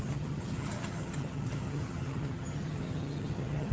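A freshly caught bluegill flopping in grass and clover, making a few soft pattering slaps and rustles in the first half, over a steady low rumble.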